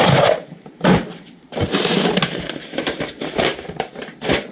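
A heavy black plastic tub of potatoes is dragged across a concrete floor, with a thump about a second in, followed by uneven scraping and paper rustling.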